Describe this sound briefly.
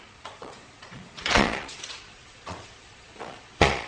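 Refrigerator doors being shut and groceries put away: a series of dull thumps and knocks.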